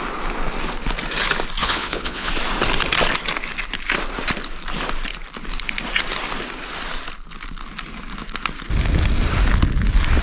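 Birch bark and dry kindling crackling as a campfire catches: a dense run of sharp crackles and snaps. Near the end a low rumble comes in as the fire burns up into large flames.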